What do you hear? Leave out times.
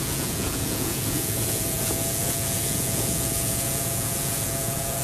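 ATV engine running at a steady speed while towing a line of sleds over snow, heard from one of the towed sleds, under a constant rush of wind and snow noise.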